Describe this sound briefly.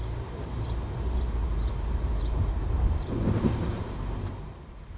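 Outdoor riverbank ambience: a steady low rumble that swells and fades.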